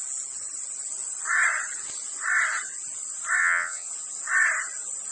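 Iwasaki grass cicadas singing a steady, very high-pitched buzz, while a large-billed crow caws four times, about a second apart, starting about a second in.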